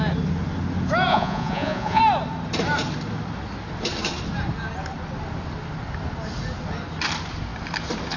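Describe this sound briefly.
Inline roller hockey in play: sharp clacks of sticks, puck and boards, with players' shouts and calls, over a steady low hum.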